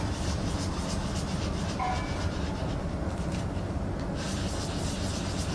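Felt-tip pen scratching on paper in quick short strokes as eyes are drawn and filled in, over a steady low hum, with a brief squeak about one and a half seconds in.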